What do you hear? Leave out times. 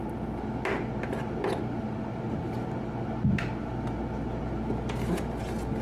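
A few separate sharp clicks and one knock.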